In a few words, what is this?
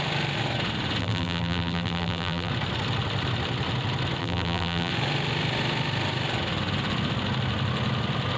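motorcycle engine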